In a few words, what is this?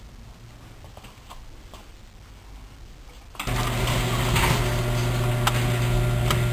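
car hum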